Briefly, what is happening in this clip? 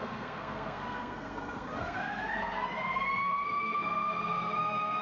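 Siren of a responding 2001 Seagrave fire engine.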